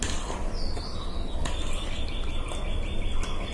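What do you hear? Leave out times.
Forks clicking and scraping on ceramic plates as two people eat noodles. A bird chirps a few times.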